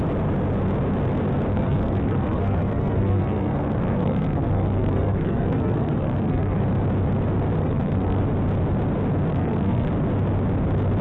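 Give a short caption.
Seaplane's propeller engine running steadily at take-off power, heard from inside the cabin: a loud, even drone with a low hum.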